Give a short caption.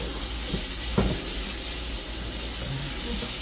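Snapper slices frying in hot oil in a pan: a steady sizzle, with a few light knocks of a utensil against the pan.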